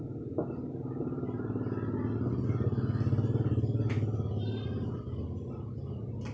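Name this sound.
vehicle engine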